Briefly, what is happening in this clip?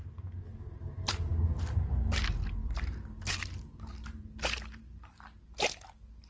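Close-microphone ASMR handling: a sponge rubbed and squished against the microphone.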